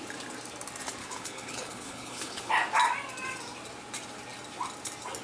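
Cockapoo puppies yipping: a quick run of short, high yips a little past the middle, then one or two weaker ones, with faint light clicks in between.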